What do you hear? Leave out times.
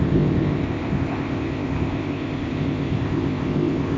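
Steady hum of the motor coach's hydraulic lift gate running as the platform lowers all the way to the ground.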